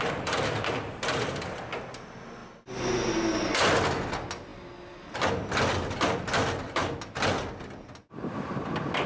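A livestock trailer's rear door being slammed shut and its spring-loaded slam catch snapping closed on it, heard as repeated metallic bangs, clicks and rattles.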